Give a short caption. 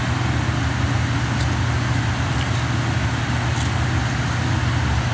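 A steady machine drone: a low hum under an even hiss that holds constant throughout.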